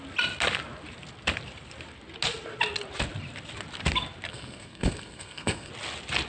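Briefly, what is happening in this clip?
Garden hoe chopping repeatedly into soil while digging.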